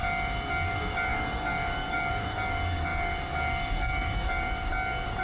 礁溪鄉大義村, Yilan County - Beside the railway crossing
Beside the railway crossing, A train traveling through, Very hot weather, Traffic Sound